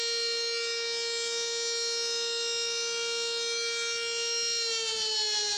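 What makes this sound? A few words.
siren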